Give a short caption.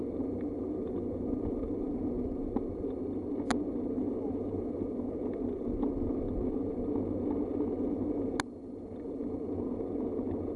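Steady wind rush and road rumble from a bicycle and Weehoo trailer bike rolling along a paved road, with three sharp clicks spread through it.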